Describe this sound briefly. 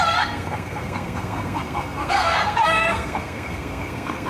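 Roosters calling over and over.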